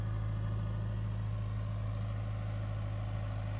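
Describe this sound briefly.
Diesel farm tractor engine running steadily under load as it pulls a disc plough through the soil.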